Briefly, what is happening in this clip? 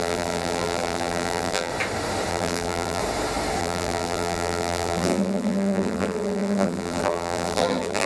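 BLM Adige CNC tube laser cutting machine's automatic loader and feed running, moving a long steel tube along its roller bed into the chuck.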